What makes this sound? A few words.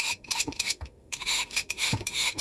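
vegetable peeler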